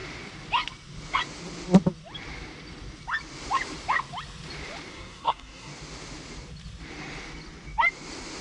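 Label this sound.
dog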